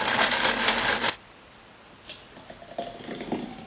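KitchenAid countertop blender running at speed, blending frozen raspberries, ice, tofu and almond milk, then cutting off suddenly about a second in. After that, faint clinks and the soft sound of the thick smoothie being poured into a glass.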